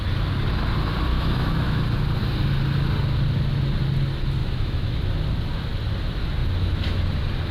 Station square, Traffic sound, The train passes through
Tongluo Township, Miaoli County, Taiwan, 16 February